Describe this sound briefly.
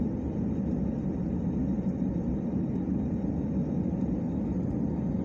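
Steady engine and airflow noise inside a jet airliner's cabin during the climb after takeoff, a deep, even rumble that holds at one level throughout.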